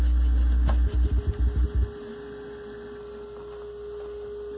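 Velodyne F-1200-b powered subwoofer playing a very low, steady sine tone from a signal generator, without running away into oscillation. About a second in, the tone stutters on and off several times. Just after two seconds it gives way to a quieter, higher, steady tone.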